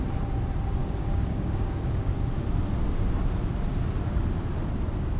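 Steady, deep roar of strong wind buffeting the microphone over heavy seas.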